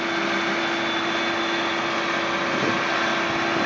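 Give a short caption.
Tractor engine running at a steady speed, an even droning hum with a constant whine.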